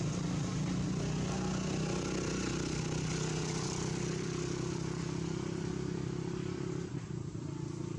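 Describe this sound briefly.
A motor engine runs steadily with a low hum.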